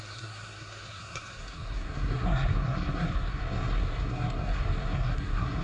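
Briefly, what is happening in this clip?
Douglas C-47 Skytrain's twin radial engines running at idle as it taxis, a steady low drone that slowly grows louder.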